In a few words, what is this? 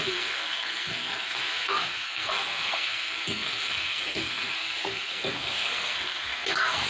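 frying food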